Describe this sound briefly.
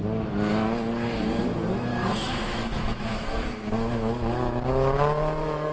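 Racing engines of several small race cars revving hard and easing off, the pitch climbing and falling with each acceleration and lift.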